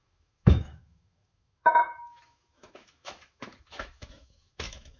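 Heavy 50-pound pancake weight plates being handled on a mat: a dull thud about half a second in, then a clank that rings briefly as plate knocks against plate, followed by a run of lighter knocks and clicks as the two plates are set together on edge.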